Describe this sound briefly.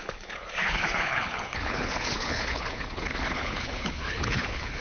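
Wind buffeting the camera microphone over mountain bike tyres rolling on a dirt trail, with frequent knocks and rattles from the bike over bumps.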